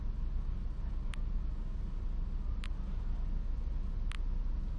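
Steady low hum inside a standing EN57 electric multiple unit, with three short, sharp sounds evenly spaced about a second and a half apart.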